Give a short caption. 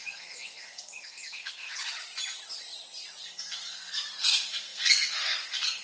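Red-lored parrots squawking.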